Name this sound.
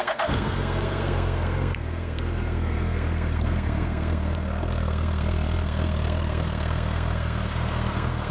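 motorcycle engine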